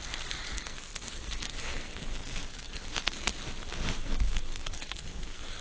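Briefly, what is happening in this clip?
Light snow pattering on tent fabric: many soft, scattered ticks over a steady hiss.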